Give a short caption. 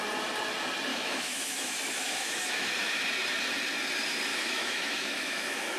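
Czech passenger coaches of an express train rolling past at close range.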